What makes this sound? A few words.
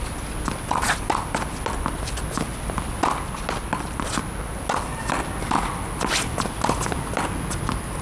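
tennis ball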